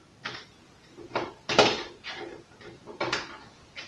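Short plastic clicks and knocks from an LED TV's panel frame being handled and worked loose, about seven snaps, the loudest about two seconds in.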